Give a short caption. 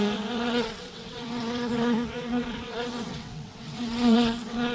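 A mass of honeybees buzzing around a swarm cluster on a branch, a steady hum that swells and fades again and again as single bees fly close past.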